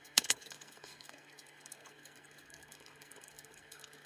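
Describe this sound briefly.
Snap-off craft knife trimming a cut-out in a thin plastic toy-boat deck: scattered quick scrapes and clicks of blade on plastic, with a few sharper knocks as the part is turned and handled, over a faint steady hum.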